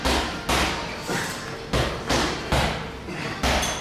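Repeated heavy thuds from someone exercising, coming in a steady rhythm of about two to three a second.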